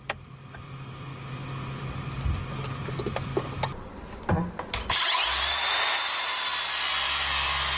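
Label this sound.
circular saw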